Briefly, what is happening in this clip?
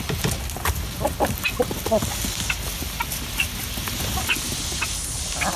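A flock of Australorp hens clucking in short, soft bursts, with a few louder clusters of clucks now and then, while scratching and pecking in compost litter. Many small sharp ticks and rustles of beaks and feet in the litter run underneath.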